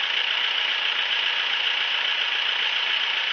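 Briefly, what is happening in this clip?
Farm tractor engine running steadily while working a front-end loader that lifts a chained log, with a couple of faint clunks.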